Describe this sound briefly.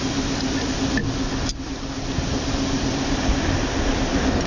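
Grain auger running steadily as it conveys corn, a constant mechanical drone with a low hum.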